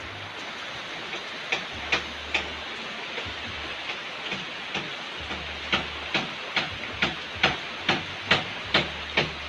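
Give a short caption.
Heavy rain falling steadily.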